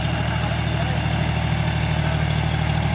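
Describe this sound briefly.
John Deere 5045D tractor's three-cylinder diesel engine running steadily under load, driving a Shaktiman rotavator that churns flooded paddy mud for puddling. It grows a little louder as the tractor draws near.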